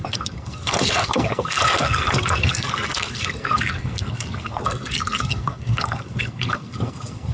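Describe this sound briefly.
Water dripping and splashing as a wet gill net is hauled over the side of a small paddled boat, with scattered knocks and patters and the lap of the lake water against the hull.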